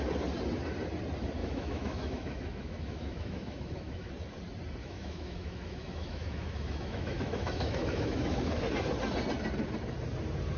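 Long freight train's cars rolling past, steel wheels rumbling and clattering on the rails. Near the end, the rear pair of Norfolk Southern diesel locomotives (distributed power units) arrives, adding a deeper engine rumble.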